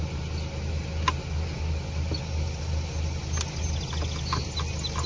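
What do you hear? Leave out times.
A screwdriver tightening the screw of a hose clamp on a car's air-intake duct, giving scattered small clicks and scrapes of metal on metal, over a steady low hum.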